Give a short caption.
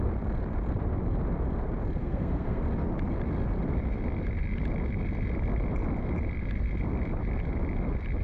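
Bicycle rolling along an asphalt path, heard through a bike-mounted microphone: a steady low rumble of tyres on the path with some wind noise on the microphone.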